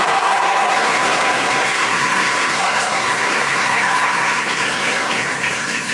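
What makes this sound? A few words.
crowd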